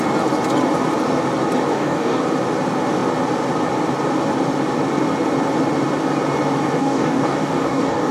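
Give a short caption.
Steady flight-deck noise of an airliner on approach with the gear down: an even rush of airflow and machinery hum, with a faint steady high whine over it.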